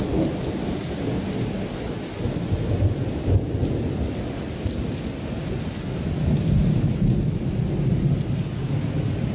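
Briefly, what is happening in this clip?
Thunder rumbling almost without a break, swelling and fading in several long rolls, over steady rain.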